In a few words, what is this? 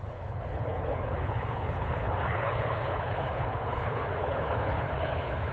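jet airliner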